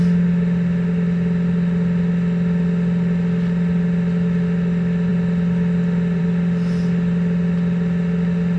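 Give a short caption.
Steady low hum of a parked car running, heard from inside its cabin, with fainter steady tones above it and an unchanging level.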